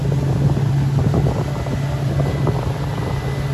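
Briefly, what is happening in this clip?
Motorboat engine running steadily under load while towing, a low drone, with wind buffeting the microphone and the rush of water from the wake.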